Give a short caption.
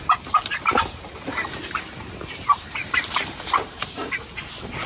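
Meat chickens clucking and squawking with short calls as they are handled and put into a wire crate.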